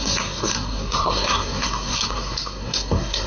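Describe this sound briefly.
Close-up chewing and biting of whole octopus: wet, sticky mouth sounds with many quick smacks and clicks as the rubbery flesh is bitten and chewed.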